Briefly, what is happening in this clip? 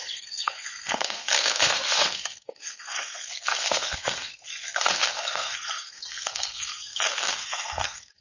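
Dry corn leaves and stalks rustling, with a string of sharp snaps as ears of sticky corn are broken off the stalks by hand.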